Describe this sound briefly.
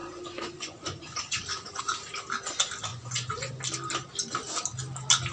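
Close-up eating sounds: lips smacking and mouths chewing fried chicken and cucumber, a string of small wet clicks.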